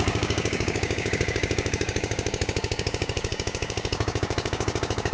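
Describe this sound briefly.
Single-cylinder stationary diesel engine running steadily with an even, rapid knock of its firing strokes, belt-driving an irrigation water pump.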